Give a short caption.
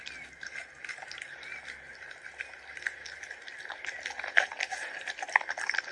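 Husky puppy lapping milk from a bowl: a run of quick, irregular wet licking clicks.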